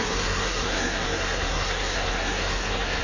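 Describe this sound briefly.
Diesel engine of a Cat 907H compact wheel loader idling steadily at an even pitch.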